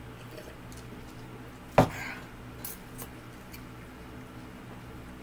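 A drinking cup set down on a table with one sharp knock about two seconds in, over a steady low room hum, followed by a few faint clicks.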